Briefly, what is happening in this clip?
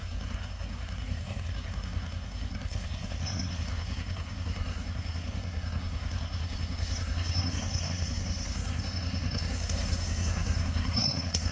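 ATV engine running steadily as the quad climbs toward the camera, growing louder as it approaches.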